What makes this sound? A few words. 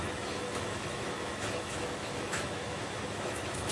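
belt grinder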